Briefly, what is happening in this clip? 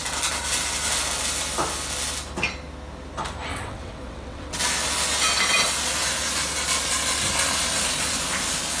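ABB welding robot's MIG welding arc, a steady crackling hiss laying a weld in two runs.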